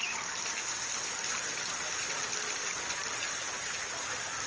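Splash-pad ground water jets spraying and splattering onto the pad surface, a steady rush of water.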